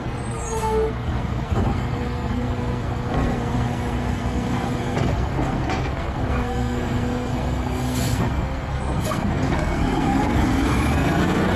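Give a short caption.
Mack LR side-loader garbage truck's diesel engine running as the truck creeps along and stops, with short air-brake hisses and clunks.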